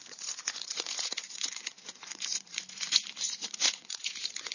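Crinkling of a foil trading-card pack wrapper, a 2012 Topps football pack, as it is torn open by hand: a dense run of sharp crackles.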